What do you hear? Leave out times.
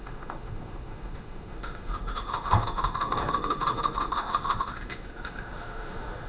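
Plastic dice rattling as they are shaken in a hand.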